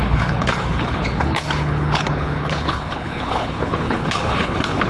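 Hard skate wheels rolling over a concrete skate park surface, a steady low rumble, broken by several sharp clacks and knocks against the concrete. The loudest clack comes about one and a half seconds in.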